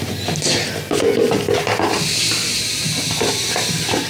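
Light clicks and taps of small items handled on a tabletop, with a soft hiss about two seconds in.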